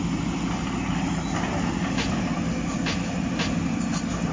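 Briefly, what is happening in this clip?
Diesel engines of a working hydraulic excavator and a concrete mixer truck running with a steady low rumble.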